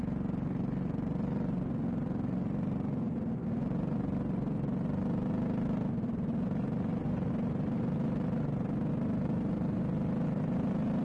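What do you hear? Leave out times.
Briggs & Stratton LO206 four-stroke single-cylinder kart engine running at part throttle on the formation lap; its pitch holds steady.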